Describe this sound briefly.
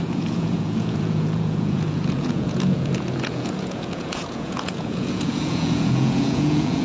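Steady hum of road traffic with engines running, and intermittent crinkling of a clear plastic bag being handled in the fingers.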